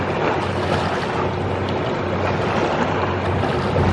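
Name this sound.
tugboat engine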